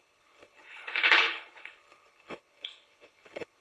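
Small glass containers handled on a tabletop: a short, loud scraping rustle about a second in, then a single sharp click near three seconds in as a small jar is picked up.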